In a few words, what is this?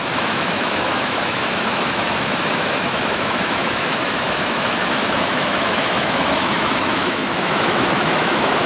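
creek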